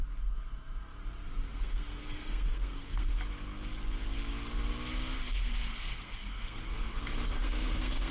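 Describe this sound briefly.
Bajaj Pulsar RS200 single-cylinder motorcycle engine under way.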